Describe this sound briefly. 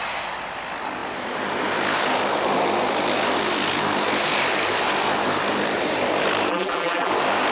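Bombardier Dash 8 Q300 turboprop taxiing close by.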